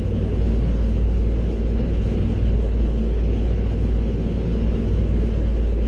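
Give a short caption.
The Avro Anson's twin Armstrong Siddeley Cheetah radial engines running steadily, heard from inside the cabin as a low, even drone.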